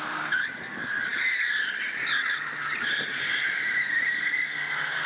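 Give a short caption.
Lada 2101 rally car driven hard and sliding: its four-cylinder engine revs up and down while the tyres squeal almost without a break, the squeal wavering in pitch.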